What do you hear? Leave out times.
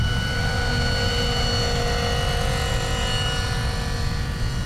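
Electric RC model helicopter (Minicopter Heli-Baby with a Plettenberg electric motor) in flight: a steady high whine from the motor and rotor drive.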